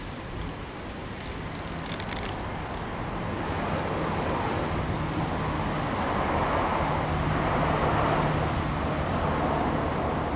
興昌村, Donghe Township - In front of a small temple
In front of a small temple, Traffic Sound, Ducks and geese, Very hot weather
Zoom H2n MS+ XY